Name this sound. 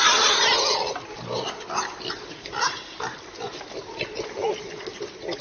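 pig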